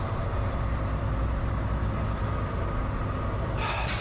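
Diesel engine of a Volvo semi-truck running with a steady low rumble as the truck rolls slowly, heard from inside the cab. Near the end there is a short, sharp hiss.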